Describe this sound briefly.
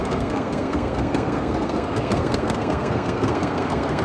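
1/8-scale ride-on miniature train rolling along the track: a steady rumble with scattered sharp clicks of wheels on the rails.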